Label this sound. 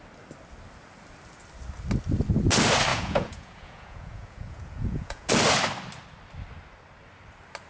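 rifle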